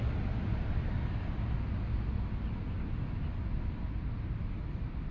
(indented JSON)
{
  "title": "Arts Park - Taipei EXPO Park - Aircraft flying through",
  "date": "2013-10-09 13:16:00",
  "description": "Aircraft flying through, Sony PCM D50 + Soundman OKM II",
  "latitude": "25.07",
  "longitude": "121.52",
  "altitude": "5",
  "timezone": "Asia/Taipei"
}